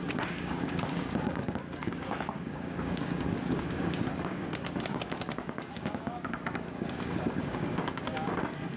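Paintball markers firing in rapid strings of sharp pops, several shots a second, with a shout near the end.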